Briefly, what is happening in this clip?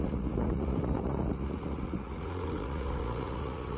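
Tractor diesel engines running under load while towing a stuck combine harvester out.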